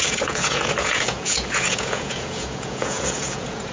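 Glossy paper pages of a CD booklet rustling and crinkling as they are handled and turned, a run of light, quick rustles that is busiest in the first two seconds and then fainter.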